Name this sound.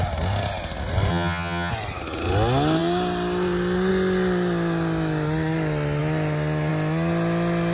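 chainsaw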